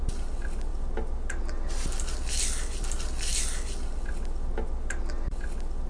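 Crisp, oven-dried peppermint leaves rustling and crackling as they are crumbled by hand into a metal tea tin, in a few bursts with light clicks.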